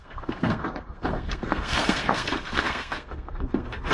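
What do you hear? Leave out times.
Several people's footsteps crunching and scuffing over rubble and debris on a concrete floor.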